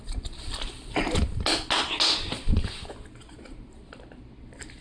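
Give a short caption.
Small cardboard product box being squeezed and pried at by hand.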